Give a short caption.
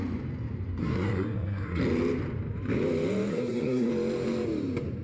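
Modified tuff truck's engine revving, its pitch climbing and dropping several times as the throttle is opened and let off.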